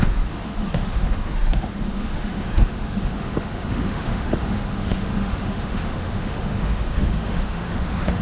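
Wind rumbling on the microphone, a fluctuating low rumble with a faint steady hum underneath and a few light clicks.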